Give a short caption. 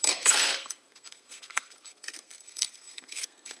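Foil origami paper crinkling and crackling as it is pinched and shaped by hand, in many small irregular clicks and rustles.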